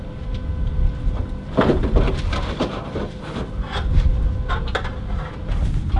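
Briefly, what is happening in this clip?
Paint spray gun on an extension pole spraying top coat onto a metal rain gutter.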